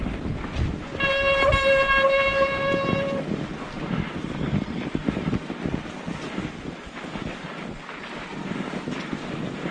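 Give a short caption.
Bicycle disc brakes squealing with a steady pitched tone in several stretches while braking on a descent on an e-mountain bike.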